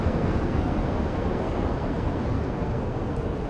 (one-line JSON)
{"title": "北海坑道, Nangan Township - Abandoned War trenches", "date": "2014-10-14 14:39:00", "description": "Abandoned War trenches, Wave\nZoom H6 +Rode NT4", "latitude": "26.14", "longitude": "119.93", "altitude": "65", "timezone": "Asia/Taipei"}